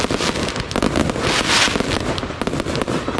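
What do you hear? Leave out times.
Aerial fireworks going off in a rapid, dense barrage of bursting shells and crackling stars, many sharp reports running into one another.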